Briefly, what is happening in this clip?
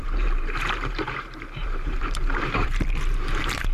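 Whitewater rapid rushing over and around a kayak's bow, heard close up from a camera mounted on the boat, with a deep rumble and several sharp splashes hitting the boat and lens.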